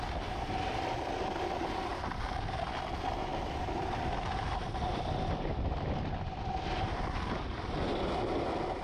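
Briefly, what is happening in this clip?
Wind rushing over an action camera's microphone together with skis hissing and scraping over snow during a fast downhill run, with irregular rough patches.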